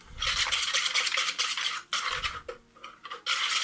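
Wire whisk beating a liquid egg, sugar and cream batter in a plastic bowl: fast scraping, sloshing strokes, broken by two brief pauses, one just after the start and a longer one between about two and three and a half seconds in.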